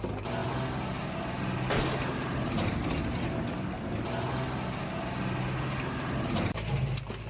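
A truck engine running steadily at idle. Loose soil pours and patters from a tipping dump bed near the start and again near the end.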